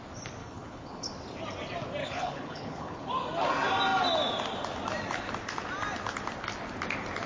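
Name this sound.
players shouting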